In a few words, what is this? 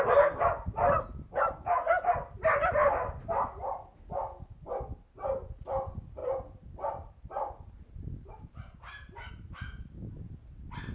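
dog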